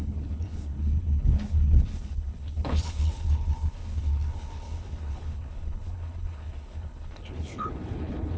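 Low, steady rumble of a car's engine and tyres heard inside the cabin as it rolls up to a toll booth and stops. A knock about two and a half seconds in is followed by a steady tone lasting about two seconds, and a short beep sounds near the end.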